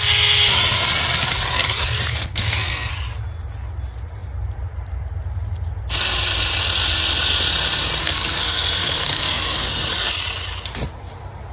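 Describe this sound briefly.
Saker 4-inch cordless mini electric chainsaw whining as it cuts through small pine saplings at the base, in three bursts that start and stop abruptly.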